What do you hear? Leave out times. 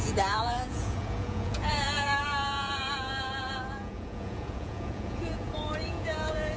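Steady low engine and road rumble inside a moving semi-truck's cab, with a woman talking over it.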